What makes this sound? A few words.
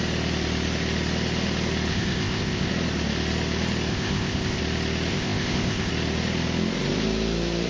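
motorcycle engine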